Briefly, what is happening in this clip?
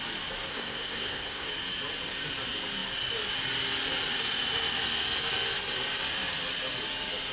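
Micro electric RC helicopter, a Walkera–Nine Eagles hybrid, with its motors and rotors whining at a high pitch.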